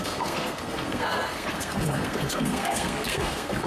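Footsteps clicking irregularly on a hard floor, with a low murmur of voices behind them.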